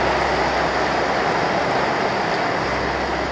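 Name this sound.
applause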